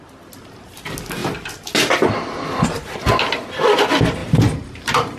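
Gloved hands handling desktop computer parts: scattered clicks and knocks of plastic and metal with rustling, starting about half a second in.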